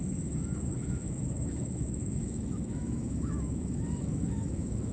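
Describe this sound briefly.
Baby monkeys giving short, faint squeaky calls that rise and fall, scattered through, over a steady low rumble and a constant thin high-pitched whine.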